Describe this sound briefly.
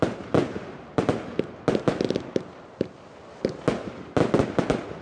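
Scuba 25-shot firework cake firing its shots.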